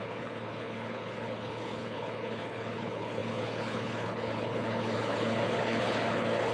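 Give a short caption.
A White 2-155 Field Boss tractor's diesel engine running steadily with tyre noise on pavement as it pulls a loaded gravity wagon down the road.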